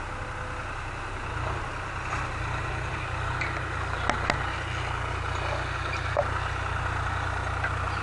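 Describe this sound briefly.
Distant farm tractor engine running steadily under load while ploughing, a low continuous rumble. A few sharp clicks come through it.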